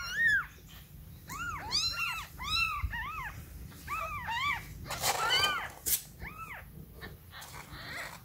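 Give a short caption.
One-day-old Neva Masquerade kittens mewing.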